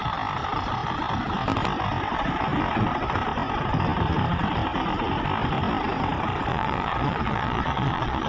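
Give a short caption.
Heavy diesel machinery, excavators and a dump truck, running steadily with an even engine drone.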